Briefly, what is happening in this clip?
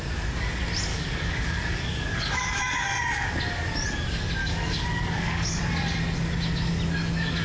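Animal calls in the background.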